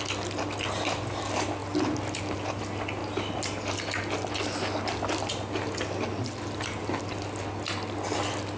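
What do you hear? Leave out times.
Eating by hand: fingers squishing rice into chilli chicken gravy on a plate, with chewing and wet lip smacks, heard as many short irregular clicks over a steady low hum.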